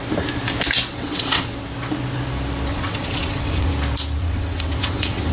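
Scattered small clicks and ticks, about a dozen, irregularly spaced, as the film-transport parts of a Kodak Retina IIIS camera body are handled and worked with tweezers.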